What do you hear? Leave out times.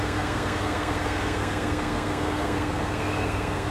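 ET122-1000 'Setsugekka' diesel railcar idling with a steady hum and a held tone.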